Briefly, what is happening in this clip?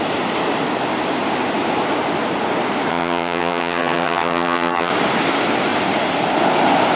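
Rough surf breaking on a sandy beach and washing up the shore: a continuous rushing wash that swells each time a bigger wave breaks.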